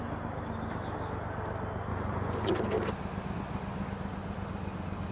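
Narrowboat diesel engine ticking over with a steady low throb. A single sharp knock comes about two and a half seconds in.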